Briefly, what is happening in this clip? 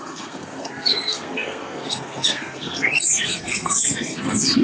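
Small songbirds chirping and calling in a dense chorus of short, high chirps.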